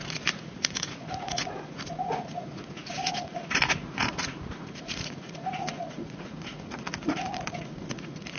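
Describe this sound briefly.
Wooden spatula scraping and clicking against a small aluminium pan while baking soda is stirred into melted sugar for dalgona candy. A hen clucks softly in the background at short intervals.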